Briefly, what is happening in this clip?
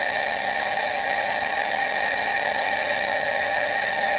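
Irrigation water pump's motor running steadily with a constant whine, driving water through a hose onto a rice seedling bed.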